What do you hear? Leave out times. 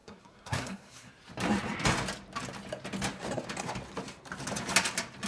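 Sheet-metal cover of a Vevor portable diesel heater being worked loose and lifted off its base.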